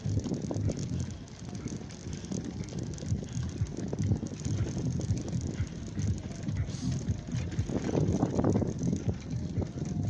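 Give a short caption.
Bicycle rolling over the crunchy playa surface.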